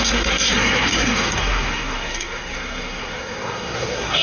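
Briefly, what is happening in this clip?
Light, sharp clicks of stiff insulating paper slot liners being cut and pushed into the slots of a steel generator stator.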